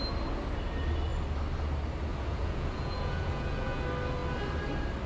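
Steady city street traffic noise: a continuous low rumble of passing vehicles.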